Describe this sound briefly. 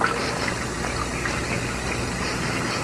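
Water running steadily from a faucet into a restroom sink, with a few light clicks.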